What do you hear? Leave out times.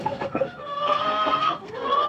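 A flock of Rainbow Rooster chickens clucking and calling continuously, with many short overlapping calls and frequent sharp clicks.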